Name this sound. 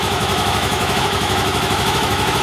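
scooter engine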